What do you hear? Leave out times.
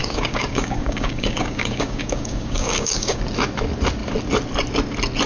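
Close-miked chewing with crisp crunches as a person bites into and eats fried shrimp tempura.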